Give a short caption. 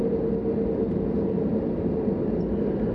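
Cabin noise of an Airbus A320neo taxiing: a steady engine rumble with a constant low hum and a higher hum over it.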